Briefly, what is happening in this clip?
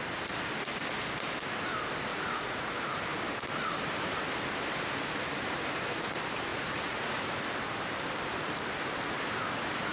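Small stick-and-brush wood fire crackling, with sharp, irregular pops, over a steady rush of wind through the trees.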